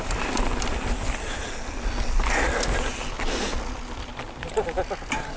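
Mountain bike rolling along a sandy slickrock trail: tyre noise on the ground, with frequent small clicks and rattles from the bike as it goes over the rough surface.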